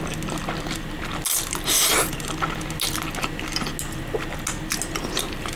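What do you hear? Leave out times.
Close-miked eating of spicy instant noodles: chewing with small wet mouth clicks.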